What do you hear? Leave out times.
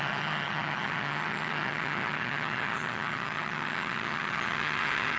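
A vehicle passing with a steady engine hum over a rushing noise.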